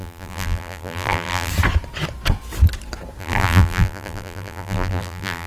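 Close-up ASMR handling sounds: irregular sharp taps and clicks with a few short rustles of objects being handled near the microphone, the loudest tap about three seconds in.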